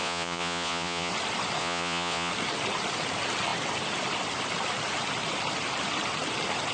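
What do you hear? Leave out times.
Running water flowing steadily, as of a stream, with an even rushing that does not change.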